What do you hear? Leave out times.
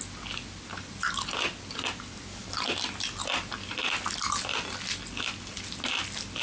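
Close-miked chewing of chicken cheese kottu, eaten by hand.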